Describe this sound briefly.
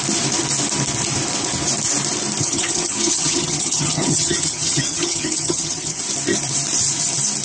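Pork slices sizzling in a nonstick frying pan, with a wooden spatula scraping and now and then knocking against the pan as the food is stirred.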